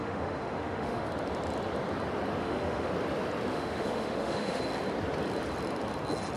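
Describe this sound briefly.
Rushing river water, a steady even rush from a fast riffle.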